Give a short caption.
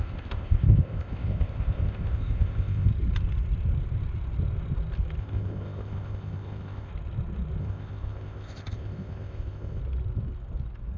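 Wind rumbling on the microphone of a GoPro carried on a moving e-bike, over the roll of tyres on a paved path, with a faint high whine that comes and goes.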